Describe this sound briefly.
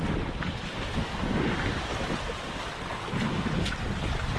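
Wind buffeting the microphone, with water washing around a kayak's hull as it is towed through very shallow water.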